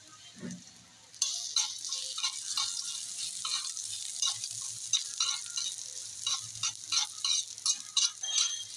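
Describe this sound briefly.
Ginger sizzling in hot cooking oil in a metal wok.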